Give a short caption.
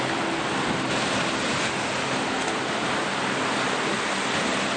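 Gentle surf: small waves breaking and washing up onto a sandy beach in a steady wash, with faint low tones held steadily underneath.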